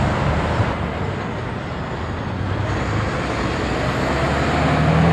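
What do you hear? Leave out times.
Heavy diesel trucks driving past one after another, engines pulling, including a DAF tractor unit close by, swelling and fading as each passes.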